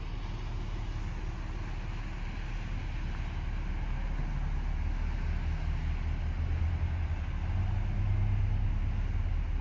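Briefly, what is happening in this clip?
Deep, steady engine rumble from a large passing ro-ro cargo ship, slowly growing louder as its funnel and stern come level.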